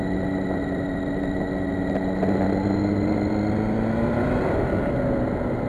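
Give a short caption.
Motorcycle engine running at speed, its note rising and falling several times with throttle and gear changes through the bends, over a steady rush of wind noise.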